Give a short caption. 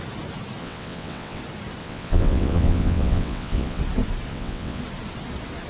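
Steady rain with rolling thunder.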